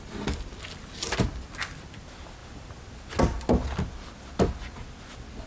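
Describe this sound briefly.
Wooden logs and poles knocking and thudding against each other as they are laid onto a log shelter's roof frame: irregular knocks.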